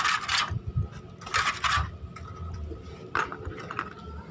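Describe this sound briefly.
A paintbrush scrubbing motorcycle starter-motor parts in a tray of cleaning fluid.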